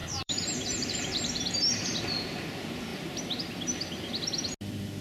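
Small birds chirping and twittering faintly, in quick high chirps and short trills. Near the end, after an abrupt cut, a low steady hum takes over.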